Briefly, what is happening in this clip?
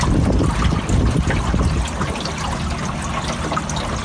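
Water trickling and lapping around a small boat moving on a lake, over a steady low hum.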